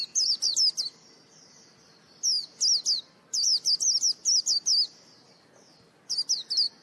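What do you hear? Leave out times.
Japanese white-eye singing in phrases of rapid, high twittering notes.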